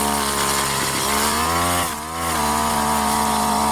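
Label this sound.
small engine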